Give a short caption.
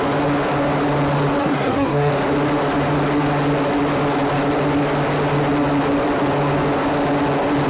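An E-2 Hawkeye's twin turboprop engines running as it taxis, a steady propeller drone with a low hum and several fixed tones above it.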